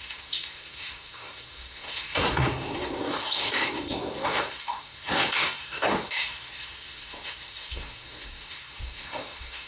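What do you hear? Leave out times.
Dosa batter topped with zucchini, carrot and butter sizzling faintly on a flat pan.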